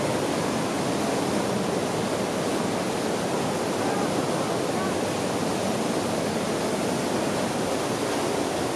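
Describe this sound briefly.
Whitewater river rushing through a narrow rock gorge: a loud, steady rush of water.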